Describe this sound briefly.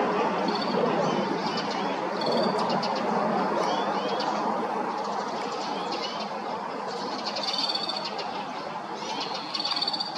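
Small songbirds chirping and twittering: short high whistles and trills repeat all through.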